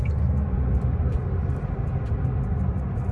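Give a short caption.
Water splashing and dripping as a washcloth is rinsed in a small basin by hand.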